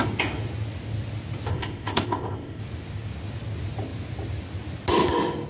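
A half-inch drive torque wrench ratcheting in short runs of sharp clicks as a bolt is torqued to 100 foot-pounds. A single louder metallic clack with a brief ring comes near the end.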